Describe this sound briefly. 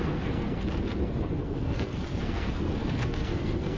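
Steady rumbling noise of a fishing boat at sea, with wind buffeting the microphone.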